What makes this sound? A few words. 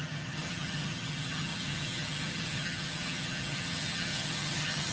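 freight train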